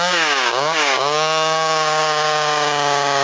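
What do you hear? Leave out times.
A vintage McCulloch Mini Mac 35 two-stroke top-handle chainsaw running at full throttle through a log.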